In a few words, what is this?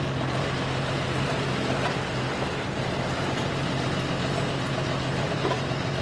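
tractor engine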